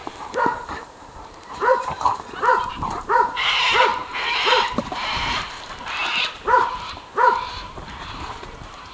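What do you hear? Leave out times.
Two retrievers, a curly coated retriever–labrador cross and a Murray River curly coated retriever, playing rough.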